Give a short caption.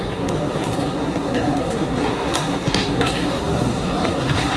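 Seafood-boil eating: wet squishing of fingers in a bowl of sauce, shell and meat being picked apart, and chewing.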